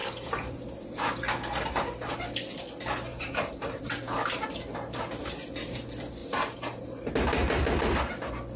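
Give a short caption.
Spoon stirring a thick, chunky soup in a large metal stockpot.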